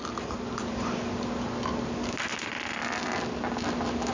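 Small plastic cat-toy ball rattling and jingling as it moves across a hardwood floor, with a quick run of tinkling clicks about two and a half seconds in.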